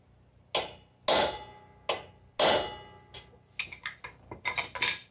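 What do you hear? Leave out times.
Hammer striking a brass drift against the rocker arm assembly on a 1974 BMW R90/6 airhead cylinder head, tapping the rocker shaft and bearing into place.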